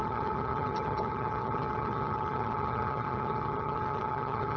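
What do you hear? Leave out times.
John Deere utility tractor's diesel engine running steadily at working speed while mowing tall grass, with a steady high-pitched whine over the engine note.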